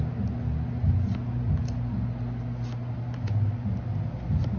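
Trading cards from a booster pack being flipped through by hand, giving several short, soft card clicks and slides, over a steady low hum.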